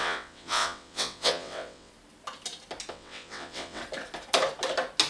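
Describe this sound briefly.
Kitchen items being handled.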